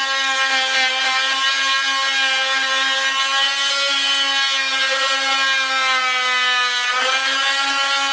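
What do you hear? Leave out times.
Oscillating multi-tool running at a steady pitch while cutting into a Douglas fir boat plank, trimming the last of a scarf joint.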